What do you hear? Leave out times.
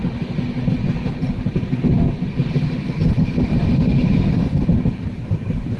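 Indian Railways passenger coach running at speed, its wheels rumbling and clattering over the rails with scattered sharp clicks, heard through the open coach doorway.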